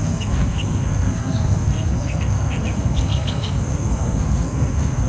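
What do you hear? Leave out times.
Steady high-pitched insect drone.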